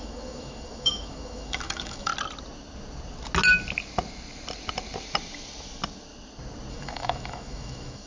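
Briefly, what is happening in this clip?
Drink being made in a glass tumbler.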